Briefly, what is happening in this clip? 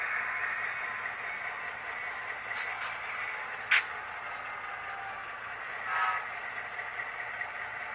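Model train cars rolling along layout track with a steady whirring rush of wheels on rail.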